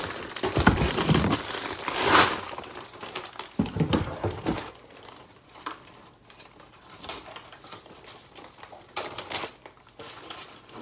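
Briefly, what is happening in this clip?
Clear plastic bag crinkling and rustling as it is handled and filled with small medical supplies, with scattered clicks and knocks. It is busiest for the first two-thirds and quieter.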